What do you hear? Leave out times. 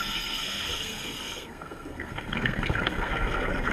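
Scuba diver breathing through a regulator underwater.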